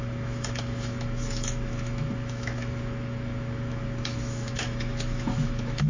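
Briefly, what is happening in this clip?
Light clicks and crinkles of a trading-card box and its packs being opened and handled.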